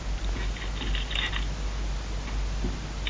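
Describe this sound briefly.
Scattered clicks of a computer mouse and keyboard.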